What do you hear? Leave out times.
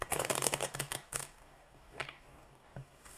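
Deck of tarot cards being shuffled by hand: a few sharp taps and slaps as packets are cut and dropped together.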